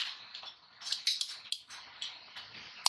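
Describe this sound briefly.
Heavy tin snips working among the lead plates inside a lead-acid battery case: irregular sharp metallic clicks and snips.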